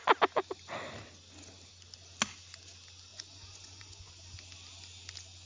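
High-pitched insect buzzing that comes and goes in pulses of about half a second. It opens with a rapid burst of short, voice-like pulses lasting under a second. Two sharp knocks fall about two seconds in and near the end.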